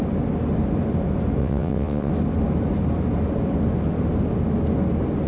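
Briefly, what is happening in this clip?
Airbus A320 cabin noise in the climb after takeoff: the steady sound of the engines and rushing air heard from inside the cabin at a window seat behind the wing, with a faint steady hum running through it.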